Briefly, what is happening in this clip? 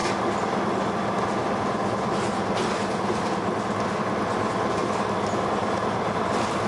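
Dennis Arrow double-decker bus heard from inside the passenger saloon while under way: the diesel engine and drivetrain running steadily, with frequent clicks and knocks from the bodywork and fittings.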